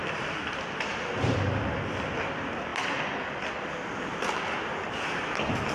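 Ice hockey in play: a steady hiss of skates on the ice and arena noise, with sharp clacks of sticks and puck a few times and a heavy thud about one and a half seconds in.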